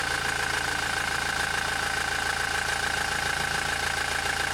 Sound effects > Vehicles
Ford 115 T350 - Engine from front under
115, Single-mic-mono, Ford-Transit, T350, August, Tascam, France, A2WS, SM57, Ford, Van, Old, 2003, FR-AV2, 2025, Vehicle, 2003-model, Mono